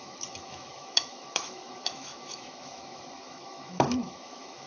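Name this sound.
spoon and bowl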